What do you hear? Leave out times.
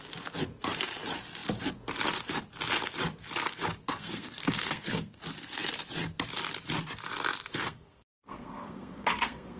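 Hands kneading, stretching and pressing slime, giving a dense run of crisp crinkling, crackling and tearing sounds.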